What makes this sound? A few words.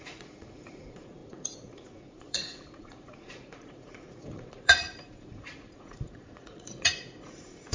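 cutlery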